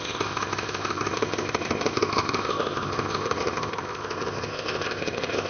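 Scroll saw running steadily, its fine 2/0 Flying Dutchman blade cutting 7 mm five-ply Finland birch plywood in one continuous curving cut.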